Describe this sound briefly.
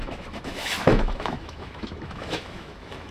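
Clunks, knocks and scraping of a Mercury 9.9 hp outboard motor being manhandled on an inflatable dinghy, its casing bumping and sliding as it is lifted and set down.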